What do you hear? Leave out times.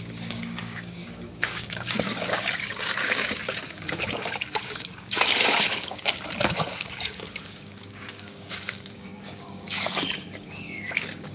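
Water splashing into an aerated biofloc fish pond.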